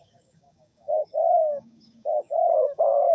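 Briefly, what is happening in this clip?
Spotted dove cooing.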